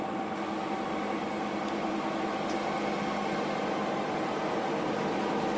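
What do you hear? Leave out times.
A Norfolk Southern freight train led by a GP38-2 and a B32-8 diesel locomotive drifts down a mountain grade.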